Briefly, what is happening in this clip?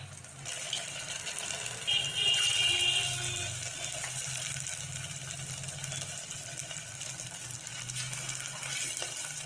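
Batter-coated chicken pieces deep-frying in hot oil in an aluminium pot.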